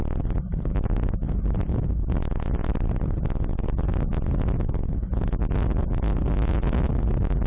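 Wind buffeting a bike-mounted action camera's microphone while riding, a loud, steady deep rumble, with the mountain bike's knobby tyre rolling over a gravel dirt road.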